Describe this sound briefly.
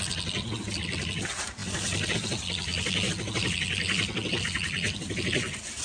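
Two European badgers making a rough, rapidly pulsing rumble, like an old V8 engine running on only half its cylinders.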